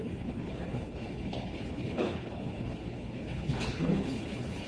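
Steady low rumble of room noise, with a few short knocks and thumps, two of them about three seconds and three and a half seconds in.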